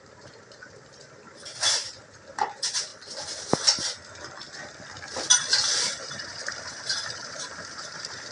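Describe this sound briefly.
Tuna steaks frying in oil in a pan: a steady high sizzle with many sharp, irregular pops and clicks.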